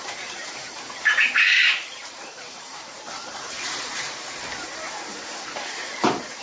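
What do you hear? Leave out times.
Caged quail calling in a barn.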